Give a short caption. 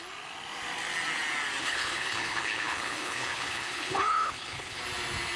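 Angle grinder cutting through the steel casing of a fridge compressor. It runs continuously.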